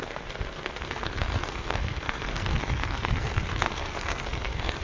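Heavy rain falling steadily on a wet road and roadside vegetation: an even hiss dotted with the ticks of individual drops.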